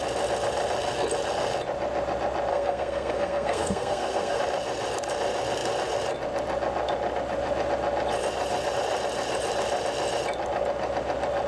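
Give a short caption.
An electric power tool's motor running steadily with a strong, even hum.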